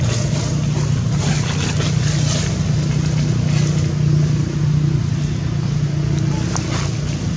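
A steady low hum of a running engine, with a single sharp click near the end.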